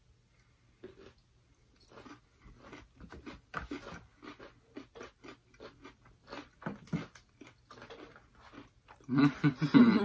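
Two people chewing bites of a milk chocolate bar with cookie pieces inside: soft, irregular crunches and mouth sounds, several a second. Near the end comes a short, louder voiced sound.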